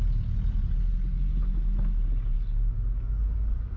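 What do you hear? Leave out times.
Steady low rumble of engine and road noise inside a moving car's cabin, with a few brief swells of higher hiss.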